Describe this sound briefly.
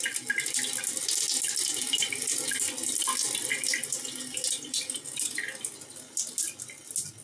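Shower water running in a small tiled bathroom.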